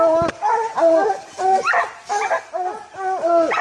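Bear hounds barking treed at the base of a tree: a steady run of drawn-out bawling barks, about two a second, which tells the hunters the bear is held up the tree.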